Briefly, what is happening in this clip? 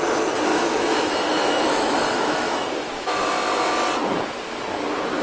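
A motor-driven polishing wheel running while the edge of a copper egg pan is pressed against it: a steady rubbing and grinding hiss over the machine's whir.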